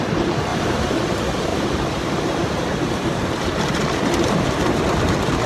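Automatic car wash running, heard from inside the car's cabin as a steady rushing noise.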